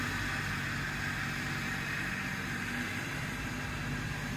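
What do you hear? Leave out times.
Compact tractor engine running steadily as the tractor drives away.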